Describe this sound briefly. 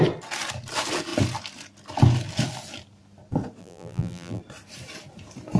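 Cardboard box and plastic wrapping rustling, crinkling and scraping as a mixer grinder's motor unit is pulled out of its packing, with a few knocks. The noise is irregular.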